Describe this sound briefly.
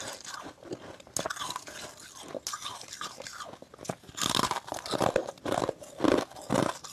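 Freezer frost being bitten and chewed close to the microphone: crisp, dense crunching.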